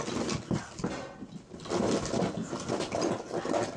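Small hard objects knocking and clattering as they are rummaged through by hand, with a few sharp knocks near the start and denser, irregular clatter later on.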